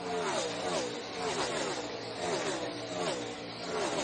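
NASCAR Cup stock cars' V8 engines passing at full racing speed one after another, about two a second, the pitch of each dropping sharply as it goes by.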